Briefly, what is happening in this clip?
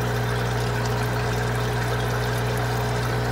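Small aquarium running: a steady low hum from its equipment, with water trickling and bubbling over it.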